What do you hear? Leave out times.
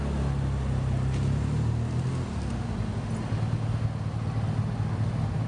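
Street traffic.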